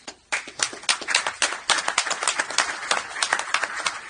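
Audience applauding, the clapping starting about half a second in.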